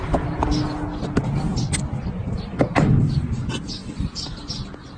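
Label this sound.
taps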